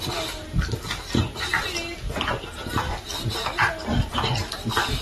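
English bulldog chewing on a bone: irregular gnawing clicks and crunches of its teeth on the bone.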